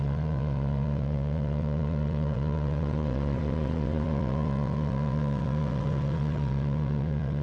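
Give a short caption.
Kawasaki Teryx4 side-by-side's V-twin engine running steadily under load while driving up a dirt trail, heard from the driver's seat.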